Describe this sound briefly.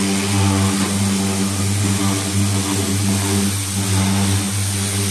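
Pressure washer running steadily: a constant motor-and-pump drone under the hiss of the water jet spraying loosened paint off bare sheet-metal car panels.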